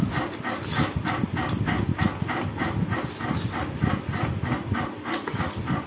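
Close, wet open-mouthed chewing and lip-smacking of a person eating pork trotter and rice by hand, in a quick, steady rhythm.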